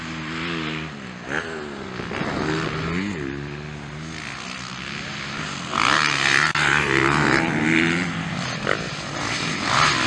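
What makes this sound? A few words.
dirt bike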